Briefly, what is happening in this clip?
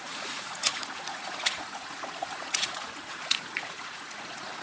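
Shallow water trickling along a waterlogged mountain trail.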